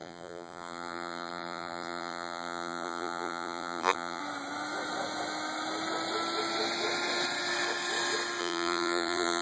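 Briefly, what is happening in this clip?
Polaris Ultra RC float plane's electric motor and propeller whining as the plane runs across the water.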